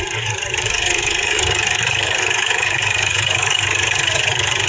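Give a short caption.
Diesel engines of a JCB 3DX backhoe loader and a Mahindra tractor running while earth is loaded and hauled.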